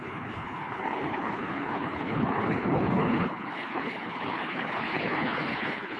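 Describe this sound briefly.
Jet engines of a Boeing C-17 Globemaster III on final approach, growing steadily louder as it comes in.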